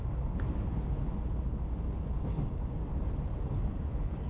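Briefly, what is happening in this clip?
Taiwan Railways local train running: a steady low rumble, with a few faint clicks.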